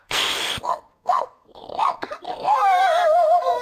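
A voice actor imitating a dog: a breathy huff, a few short yips and barks, then a long wavering whine.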